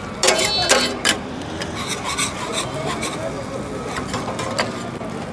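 Metal cooking utensils clattering and scraping while a burger is prepared: three sharp, ringing metallic clinks in the first second and a half, then lighter taps and scraping.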